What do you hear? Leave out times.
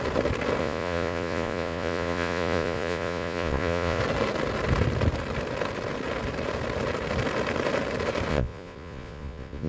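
Heavy rain falling steadily on the grass, with a few sharp knocks.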